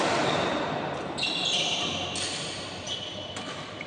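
Badminton rally: a racket hits the shuttlecock hard at the start in a jump smash, followed by three more shots about a second apart, with shoes squeaking on the court floor between them.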